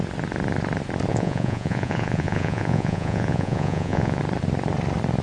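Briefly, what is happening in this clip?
Black kittens purring faintly and steadily while they sleep curled together.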